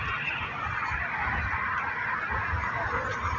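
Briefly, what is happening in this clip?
Outdoor ambience dominated by a dense, steady chorus of bird calls, with a few short high chirps and a low rumble underneath.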